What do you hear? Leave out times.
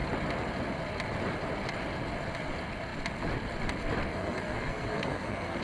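Wind rushing over the microphone of a camera on a racing road bike, with road and tyre noise, as a steady rush with a few faint irregular ticks.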